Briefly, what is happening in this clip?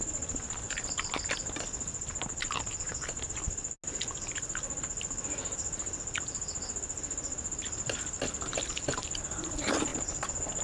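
Close-up eating by hand: wet chewing and lip smacks, and fingers squishing and mixing rice with fish curry on a steel plate, making many small scattered clicks. A steady high-pitched hum runs behind it.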